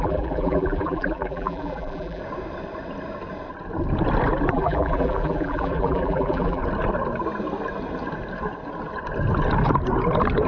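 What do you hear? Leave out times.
Scuba diver breathing through a regulator underwater, each exhaled breath bubbling out in a loud rush.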